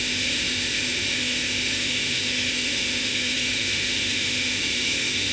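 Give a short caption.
Steady electric buzzing hum with a hiss, as of a small aquarium pump running.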